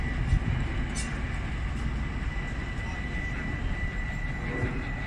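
A train running through a station: a steady low rumble with a thin, steady high whine over it, and a single thump about half a second in.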